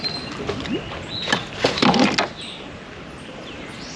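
Several sharp knocks and a short clatter, loudest about two seconds in, from a fish and gear being handled on a fishing kayak.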